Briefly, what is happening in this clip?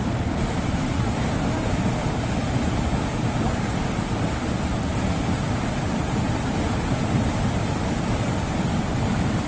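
Rocky mountain stream rushing through a small whitewater cascade between boulders: a steady, unbroken rush of water.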